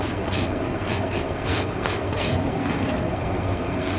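Pencil sketching on paper: a run of short scratchy strokes, about three a second, with a brief pause near the end.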